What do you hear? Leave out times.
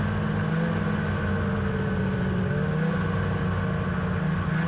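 2000 Ski-Doo Summit 800's two-stroke twin engine running steadily on the trail, its pitch rising and falling a little with the throttle.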